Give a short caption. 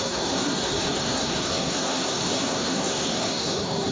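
BD-5J's small Microturbo TRS-18 turbojet running with a steady high whine over a broad rush of noise while the jet taxis.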